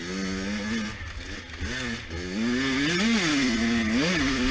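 A 100cc dirt bike engine being ridden, its revs rising and falling through the gears and throttle. It gives two quick sharp blips of revs near the end, the first the loudest.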